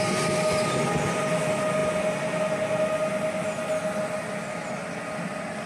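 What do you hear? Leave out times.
PESA Elf (EN76) electric multiple unit drawing to a stop at a platform.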